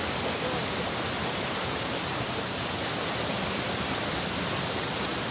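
Waterfall pouring into a rocky pool: a loud, steady rush of white water with no breaks.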